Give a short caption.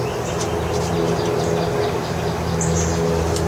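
A steady low engine hum, with a few very short high bird chirps over it.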